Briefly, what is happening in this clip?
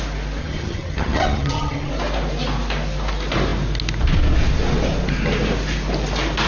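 Footsteps and rustling across a wooden floor in a hall.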